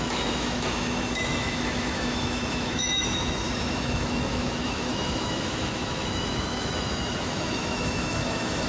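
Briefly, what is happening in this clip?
Spiral wire fan guard making machine running, a steady mechanical hum with several high, thin whining tones.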